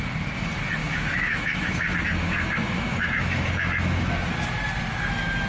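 Background bird calls: clusters of short, rapid notes that recur every second or so, over a faint low hum.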